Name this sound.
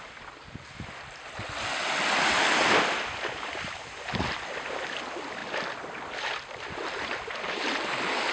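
ocean waves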